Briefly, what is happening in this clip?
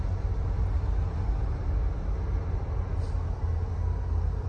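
A moving Union Pacific diesel locomotive heard from a car driving alongside it: a steady, loud low rumble, mixed with the car's own road noise.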